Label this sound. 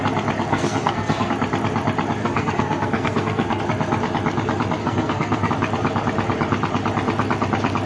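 boat engine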